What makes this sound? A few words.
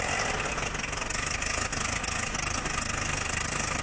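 engine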